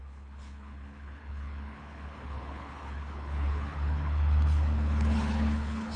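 Motor vehicle engine rumble that swells to a peak about four seconds in and then eases off, with a couple of sharp thumps right at the end.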